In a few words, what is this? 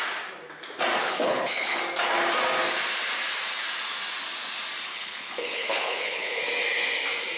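vacuum lifter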